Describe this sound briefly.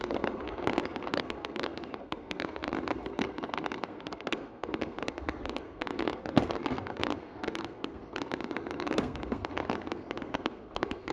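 Aerial fireworks display in a dense barrage.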